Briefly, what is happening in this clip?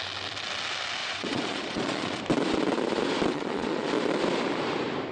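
Aerial fireworks shells bursting.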